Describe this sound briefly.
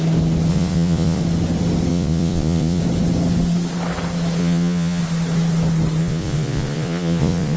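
Jet ski engine running at speed, heard from aboard, a steady drone whose pitch dips a few times, over rushing water spray and wind.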